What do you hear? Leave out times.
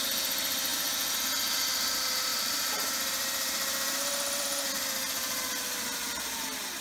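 Drill press motor running.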